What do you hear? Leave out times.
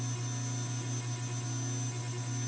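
Hydraulic tube bender's pump running with a steady, even motor hum while it bends a steel roll-cage tube.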